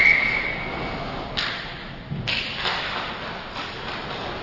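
Ice hockey play in a large indoor rink: thuds of puck and sticks and a few sharp scrapes of skate blades on the ice, about one and a half seconds in and again near three seconds. A brief high squeal sounds just after the start.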